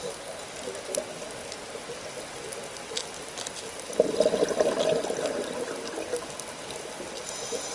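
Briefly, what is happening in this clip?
A scuba diver's breathing through a regulator underwater.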